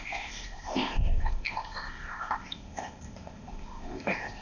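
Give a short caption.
People chewing soft palitaw rice-flour cakes topped with sugar, coconut and sesame, making small wet mouth sounds and clicks.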